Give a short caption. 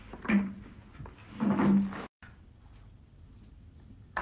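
Handling sounds as hands work a börek on a large round baking tray (sini): rubbing and knocks of hands, dough and filling against the tray.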